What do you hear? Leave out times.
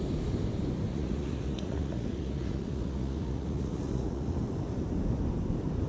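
Steady wind rumble on the microphone over the wash of sea surf.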